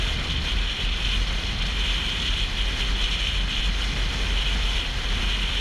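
Steady wind rush buffeting the microphone of a motorcycle riding at highway speed, with a deep rumble of wind and road noise underneath.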